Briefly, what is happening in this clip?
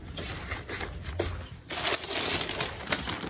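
Dry leaf wrappers of food parcels crinkling and crackling as a hand handles them on a wire grill over charcoal.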